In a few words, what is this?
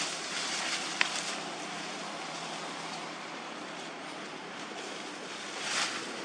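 leaves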